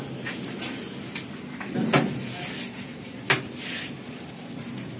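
Three sharp knocks at uneven gaps, with soft scraping between them, while wet cement mortar is packed by hand around a CPVC pipe fitting in a wall chase.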